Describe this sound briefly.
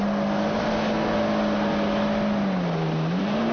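Yamaha GP1800R SVHO jet ski's supercharged engine running at speed, its pitch wavering with the throttle, under heavy wind and water rush.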